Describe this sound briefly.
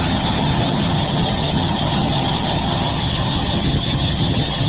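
Small sea waves breaking and washing in over rocks and sand: a steady rushing surf with no single big crash.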